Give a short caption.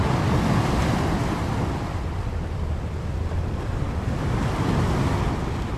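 Ocean surf.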